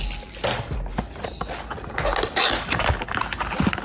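Hands handling a cardboard trading-card blaster box and its plastic wrap: soft rustling, a louder crinkling scrape about two and a half seconds in, then a couple of light taps.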